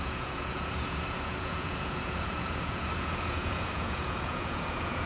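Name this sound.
insects, train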